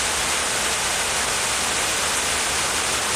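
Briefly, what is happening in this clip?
A steady, even hiss of background noise with no changes and no distinct events.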